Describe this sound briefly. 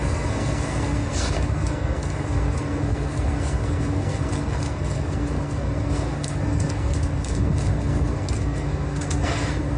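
Knife chopping through a large tuna on a wooden board.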